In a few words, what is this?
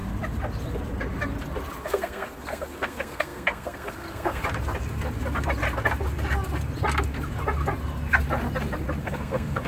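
chicken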